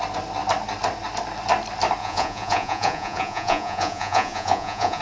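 Small electric motor and gearing of a model automatic car-parking mechanism running with a steady whine and hum, with irregular clicks and ticks from the moving parts a few times a second.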